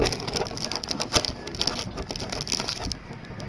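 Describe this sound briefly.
Clear plastic wrapping crinkling and crackling irregularly as packaged items are handled, with a few louder knocks of handling.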